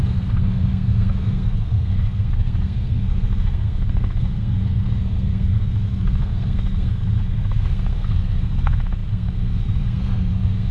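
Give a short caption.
Steady low rumble of a car's engine and tyres heard from inside the cabin while cruising on a paved highway, with a constant low hum and a few faint ticks.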